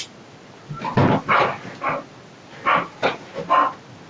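English Bull Terrier barking: about eight short barks in uneven bursts, some in quick pairs.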